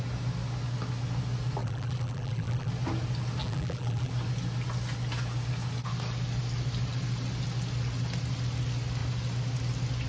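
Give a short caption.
A steady low machine hum of kitchen equipment, over the even sizzle of French fries bubbling in a commercial deep fryer's oil.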